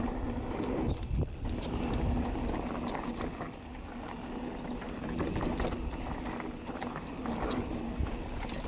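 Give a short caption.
Mountain bike riding a dirt trail: tyre noise with many sharp rattles and knocks from the bike over rough ground, plus a steady low hum.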